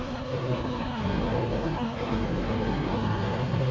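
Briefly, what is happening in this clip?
Diesel engine of a double-decker bus idling steadily, heard from over the axle: a low hum with a slightly wavering tone.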